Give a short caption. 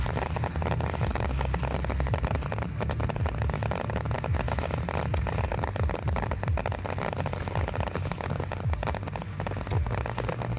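Fireworks going off in a dense barrage: rapid, continuous crackling and popping over a steady low rumble.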